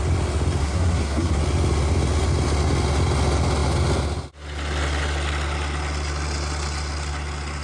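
John Deere 1025R compact tractor's three-cylinder diesel engine running with its front-mounted snowblower throwing snow. The sound breaks off sharply about halfway through. It then resumes as a steadier engine drone that slowly fades.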